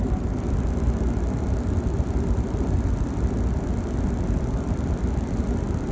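Steady low rumble of a Washington Metro train passing alongside, heard through the window glass of a stopped passenger train car.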